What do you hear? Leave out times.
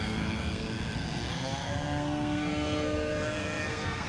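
Single-cylinder two-stroke DLE20 gasoline engine of a 1/4-scale RC Yak 54 in flight, running continuously with its pitch swooping down and back up several times as the plane manoeuvres and passes.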